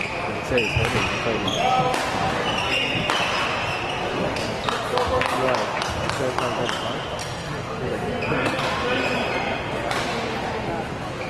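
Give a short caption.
Badminton rally in a large hall: racket strikes on the shuttlecock and footfalls on the court, coming as sharp, irregularly spaced cracks throughout, over a bed of spectator chatter.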